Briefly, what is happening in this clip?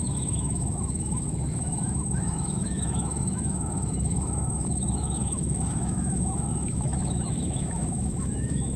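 Outdoor jungle-edge ambience: animal calls over a steady low rumble and a thin, steady high-pitched tone.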